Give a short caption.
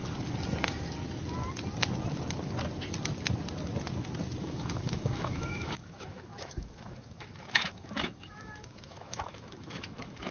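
Wood-ember campfire under a rotisserie crackling, with many sharp pops over a steady low rumble.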